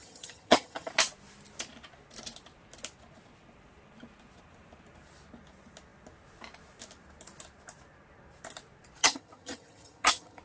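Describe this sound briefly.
Irregular clinks and clicks of steel parts and a wrench being handled and tightened against the head of an angle grinder while a steel bracket is fitted to it.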